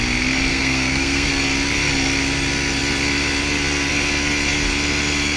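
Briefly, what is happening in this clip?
Quad bike engine under throttle on a muddy track.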